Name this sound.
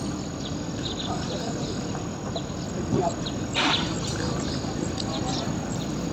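insect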